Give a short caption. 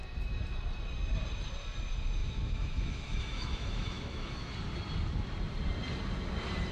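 F-16 Fighting Falcon's jet engine whining and rumbling as the fighter rolls along the runway nose-high.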